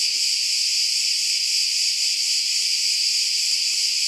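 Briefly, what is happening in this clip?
Dense, steady chorus of cicadas, a continuous high-pitched buzz.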